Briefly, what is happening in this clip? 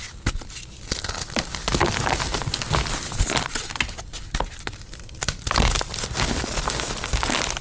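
Hands crushing and crumbling pressed gym chalk cakes and loose chalk powder in a plastic tub: an irregular soft crunching and crackling.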